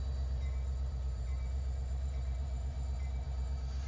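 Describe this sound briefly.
Union Pacific diesel-electric locomotives passing slowly at close range, their engines running with a steady deep rumble.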